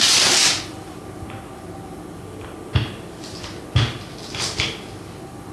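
Kitchen handling noises while pastry dough is being laid out: a short rustle at the start, then a few light knocks and clicks spread over the rest.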